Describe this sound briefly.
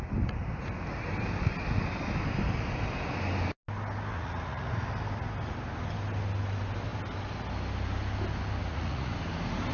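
City bus engine and tyres passing at the roadside.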